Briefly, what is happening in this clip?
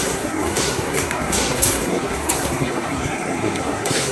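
Close-up mouth sounds of someone eating a meal of rice by hand: wet chewing with soft squishes and scattered small clicks and smacks, over a steady low background hum.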